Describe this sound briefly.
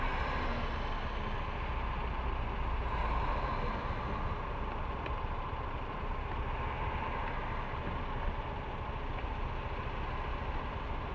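Steady running noise of a motorcycle ride heard from on the bike: engine and road/wind noise in an even rumble.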